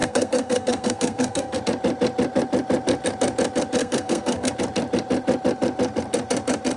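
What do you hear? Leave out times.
Brother SE600 embroidery machine stitching out a design in a fast, even rhythm, the needle mechanism running steadily without a break.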